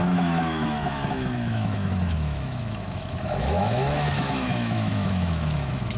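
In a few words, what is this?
outboard motor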